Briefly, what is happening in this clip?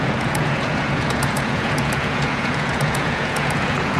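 Model railway train, a Class 60 diesel locomotive hauling tank wagons, running along the layout toward the camera. It makes a steady whirring of motor and wheels that slowly grows louder.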